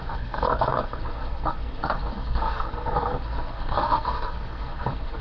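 Scissors cutting the flap off a thin paperboard box: a run of short, irregular snips with rustling as the box is handled.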